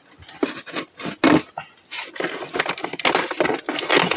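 A boxed toy's packaging being handled and worked open: scattered short rustles, scrapes and knocks, the loudest about one and a half seconds in and again near the end.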